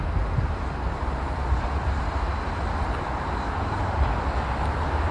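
Steady outdoor background noise: a fluctuating low rumble with an even hiss over it, with no distinct event standing out, typical of wind on the microphone and distant traffic.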